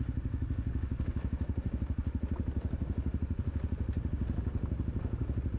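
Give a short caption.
Honda CRF250L dual-sport motorcycle's single-cylinder engine pulling away and running under way.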